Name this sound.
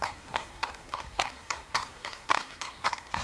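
horse hooves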